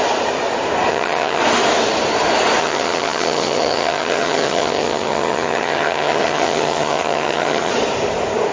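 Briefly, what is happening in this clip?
Pafawag EU07 electric locomotive and its InterCity passenger coaches passing at speed. The sound builds to a loud rumble as the train approaches.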